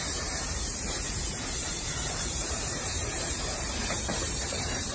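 Aerosol spray adhesive hissing steadily from the can as a light, even coat is sprayed onto the backs of sheets of paper.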